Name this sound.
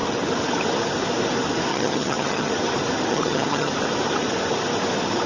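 creek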